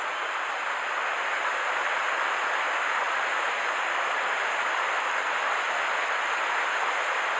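Steady rush of a shallow mountain stream running over stones and riffles.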